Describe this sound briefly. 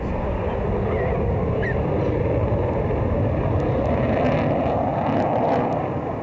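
Jet aircraft engine noise from a display flight.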